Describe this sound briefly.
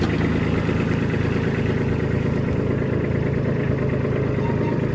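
Kubota B2441 compact tractor's three-cylinder diesel engine running steadily.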